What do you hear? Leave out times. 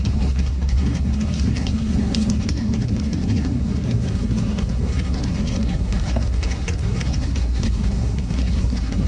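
Off-road 4x4's engine running at low speed, heard from inside the cab as it crawls over rough ground, with scattered rattles and clicks.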